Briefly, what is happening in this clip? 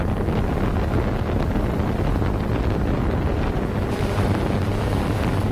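Loud, steady rumbling noise.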